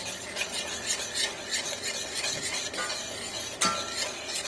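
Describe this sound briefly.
Spoon stirring and scraping in a stainless steel saucepan of thick, simmering sauce as marinade is worked in a spoonful at a time, over a steady sizzling hiss with occasional clinks of the spoon on the pan.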